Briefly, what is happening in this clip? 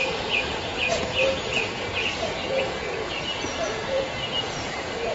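Birds calling by a lake.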